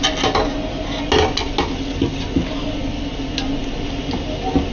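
Metal spoon scraping and clinking against a steel cooking pot as chicken gravy is scooped out, a few sharp clinks at irregular times over a steady low hum.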